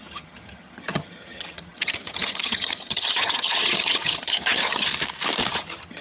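Foil wrapper of a Panini Prizm football card pack crinkling loudly as it is torn open and pulled apart for about four seconds, after a few light clicks of handling.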